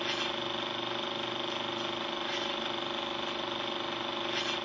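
Film projector running: a steady mechanical whirr over a constant hum, with a few faint ticks.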